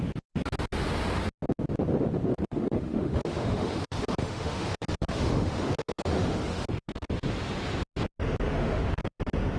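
Wind rushing over the microphone with the sea behind it, a steady noise broken again and again by brief cuts to total silence.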